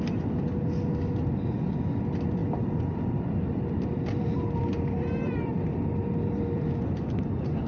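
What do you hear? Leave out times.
Steady roar inside the cabin of an Airbus A320-family airliner on final approach, its jet engines and the airflow over the extended flaps, with a steady hum running through it.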